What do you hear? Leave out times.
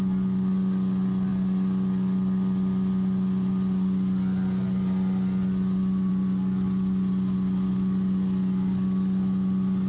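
Evinrude E-TEC 115 two-stroke outboard running steadily at cruising throttle while the boat planes, a loud, even drone that holds one pitch throughout.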